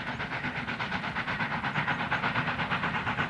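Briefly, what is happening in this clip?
Steam locomotive hauling a passenger train, working under steam as it draws closer and passes.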